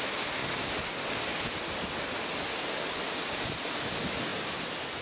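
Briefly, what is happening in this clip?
The Chaudière River falls, running through their winter ice: a steady rush of falling water.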